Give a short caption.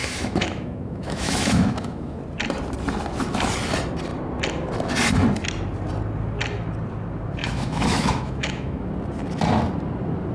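Irregular knocks, taps and thumps of someone pottering about a room and handling objects, with a few louder thumps.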